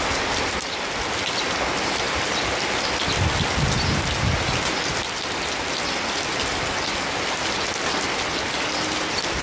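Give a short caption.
Steady rain falling, an even hiss dotted with many sharp, close drop hits.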